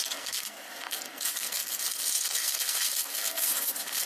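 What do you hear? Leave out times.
Aluminium foil and thin plastic bags crinkling and rustling as takeaway food is unwrapped, with takeaway containers handled on the table.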